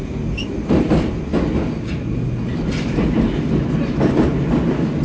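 Metro train running through a tunnel, heard from inside the passenger car: a steady low rumble with several short clicks from the wheels.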